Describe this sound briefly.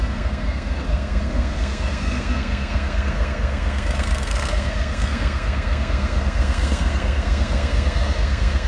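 Class 56 diesel locomotive's Ruston-Paxman V16 engine throbbing steadily as it slowly hauls a heavy loaded aggregate train, growing gradually louder as it draws near.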